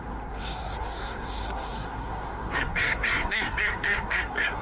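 A duck quacking a quick run of about ten quacks, roughly four a second, starting about two and a half seconds in. A few high, thin chirps come just before, about half a second in.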